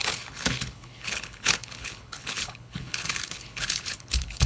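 Thin clear plastic bag crinkling in a run of irregular crackles as it is handled, folded and pressed flat by hand.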